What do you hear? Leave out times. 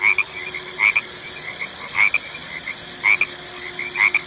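Frogs croaking.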